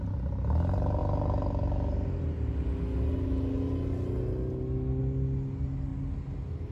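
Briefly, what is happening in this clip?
Cars pulling away one after another past the listener, led by a Mazda RX-7: each engine rises in pitch as it accelerates, over a steady low rumble.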